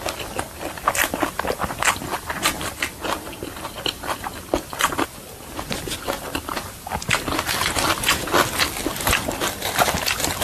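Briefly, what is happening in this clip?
Close-up eating sounds of a crispy banh chhev crepe with fresh lettuce and herbs: chewing and crunching, with crackling as the crisp crepe is torn apart by hand.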